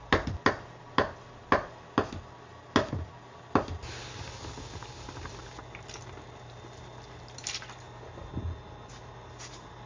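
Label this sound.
food preparation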